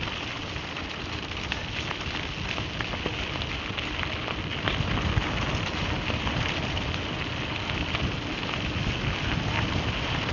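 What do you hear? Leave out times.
Vehicle tyres running over a loose gravel road: a steady crackling hiss of crunching stones, with scattered sharper ticks of flicked gravel.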